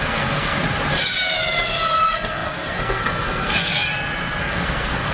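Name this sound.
circular saw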